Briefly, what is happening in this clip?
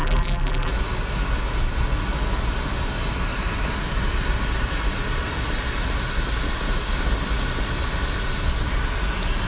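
Steady low rumble of a car driving at highway speed, heard from inside the cabin: tyre and engine noise with no breaks or changes.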